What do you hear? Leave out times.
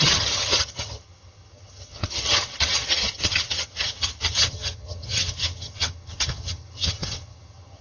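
Dry sticks snapping and dead leaves and brush rustling as ground is cleared by hand for a hammock site. Several sharp snaps.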